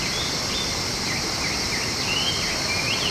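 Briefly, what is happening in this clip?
A steady, high insect drone runs throughout. Over it come four spells of quick, chirping bird calls.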